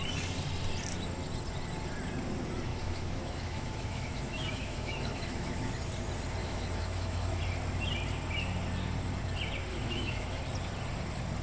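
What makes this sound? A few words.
outdoor ambience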